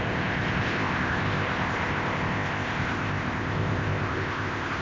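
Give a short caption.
Fiat Punto hatchback driving along a street and passing by.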